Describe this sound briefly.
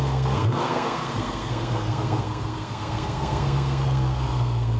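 Dodge Challenger SRT Hellcat's supercharged HEMI V8 idling.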